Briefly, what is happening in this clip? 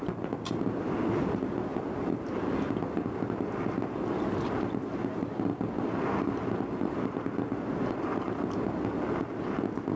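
Fireworks going off in a dense, unbroken stream of pops and crackles that overlap one another without a pause.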